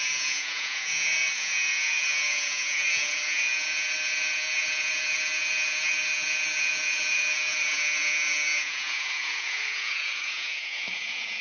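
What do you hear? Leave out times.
Electric angle grinder with a flap disc grinding a weld on steel.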